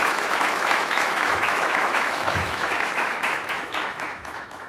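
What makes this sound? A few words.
applause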